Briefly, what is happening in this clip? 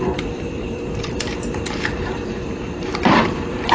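Kitchen handling sounds: a dozen or so short clinks and knocks of pots, lids and utensils at irregular moments, over a steady faint hum.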